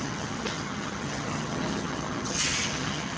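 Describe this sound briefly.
Galvanised-iron coil cut-to-length line running, uncoiling, straightening and feeding steel sheet with a steady mechanical noise.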